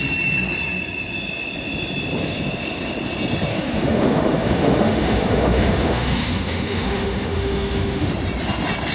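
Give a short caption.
Freight train's tank cars and covered hoppers rolling past on curved track: a steady rumble of steel wheels on the rails, with high flange squeals from the wheels grinding through the curve that come and go several times.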